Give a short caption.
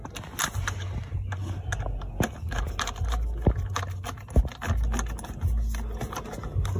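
Irregular small clicks and taps of screws and plastic cover parts being handled and fitted to a jet boat's throttle and shift control housing, over a low rumble.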